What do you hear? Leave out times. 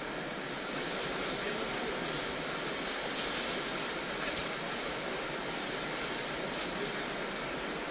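Steady rush of water flowing through the brick-lined collector tunnel of the underground Neglinka river.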